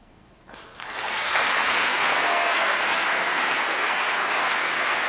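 Live audience applause breaking out about half a second in, after a brief near-quiet, then holding steady as a dense clapping.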